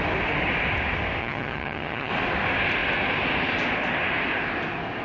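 GE90 jet engines of a Boeing 777 freighter running on the runway: a loud, steady jet noise with a hissing upper band over a low rumble, swelling slightly about three seconds in.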